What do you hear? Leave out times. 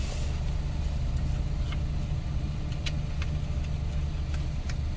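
Car engine idling, heard from inside the cabin as a steady low hum.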